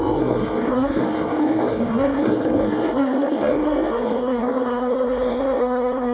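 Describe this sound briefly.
Two drag-racing sport motorcycles launching and accelerating hard down the strip, their engine pitch climbing and dropping again and again as they shift up through the gears.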